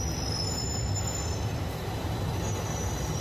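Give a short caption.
Bombardier Toronto Rocket subway train rolling along the platform as it slows.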